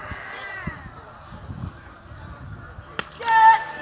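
Distant voices of players calling across an open field, then a single sharp crack a little after three seconds in, a cricket bat striking the ball, followed at once by loud excited shouting.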